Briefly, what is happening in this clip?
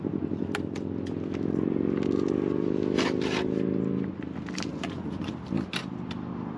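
Mason's trowel scraping and tapping as fast-setting concrete mix is packed into a broken concrete curb section, in irregular sharp scrapes and clicks.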